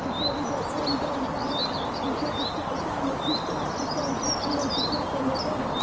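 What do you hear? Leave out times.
Birds calling.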